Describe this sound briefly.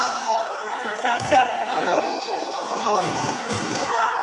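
A basketball bouncing on the court during play.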